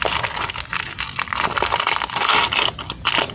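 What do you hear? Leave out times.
Lollipop wrapper crinkling and tearing as it is worked open by hand, in irregular crackles.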